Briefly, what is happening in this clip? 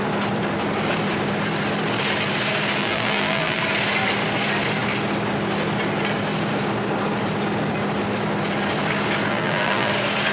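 Volvo EC290C excavator's diesel engine running steadily while its demolition attachment tears into a tiled roof. Crunching and clattering of breaking roof tiles and masonry comes and goes over the engine hum.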